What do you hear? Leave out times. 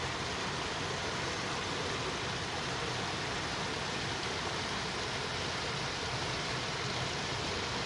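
Steady, even hiss of noise with no change in level and no sound from the bears.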